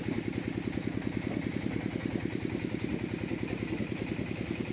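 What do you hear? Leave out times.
Dongfeng diesel engine running steadily under load, driving a mini stone crusher and its conveyor belt.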